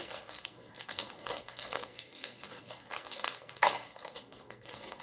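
Foil booster-pack wrapper crinkling as it is handled, in irregular rustles and crackles, with a louder crackle about three and a half seconds in.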